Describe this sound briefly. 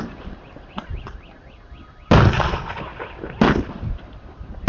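Aerial fireworks shells bursting overhead.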